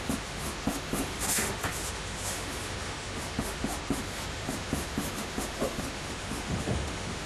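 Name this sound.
pencil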